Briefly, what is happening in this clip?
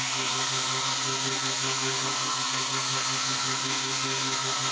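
Small 12–24 V DC motor of a mini wood lathe running steadily, with a hand chisel scraping the spinning wooden workpiece.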